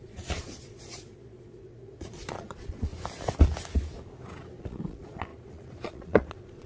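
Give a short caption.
A cat's paws and claws catching and tugging at a quilted bed cover while its body shifts on a wooden floor.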